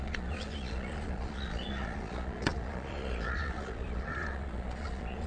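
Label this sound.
crow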